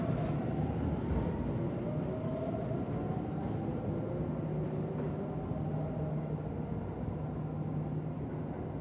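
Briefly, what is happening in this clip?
Kintetsu limited express train (sets AL12 and AT57) pulling out of an underground station. Wheels click over rail joints as the cars pass.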